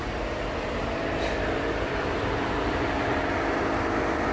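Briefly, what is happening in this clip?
Mercedes-Benz GL500's V8 engine idling steadily, a continuous hum with a few steady tones and no changes in speed.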